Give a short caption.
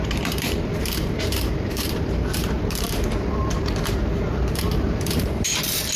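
Manual chain hoist carrying a CT scanner's X-ray tube.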